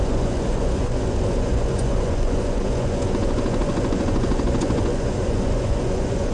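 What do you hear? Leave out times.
Light aircraft's engine and propeller running steadily, a loud even noise heard inside the cockpit.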